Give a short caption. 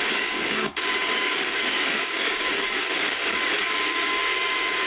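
FM radio static hissing from the Tiemahun FS-089's speaker as the tuning knob is turned between stations.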